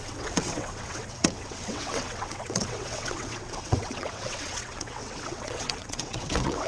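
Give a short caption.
Water sloshing and splashing against a small canoe's hull, with scattered light knocks and clicks of fishing gear against the boat, over a faint steady low hum.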